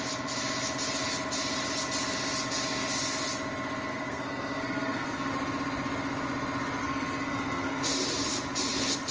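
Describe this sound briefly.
Gravity-feed spray gun hissing as it sprays enamel onto an MDF cabinet, in three spells.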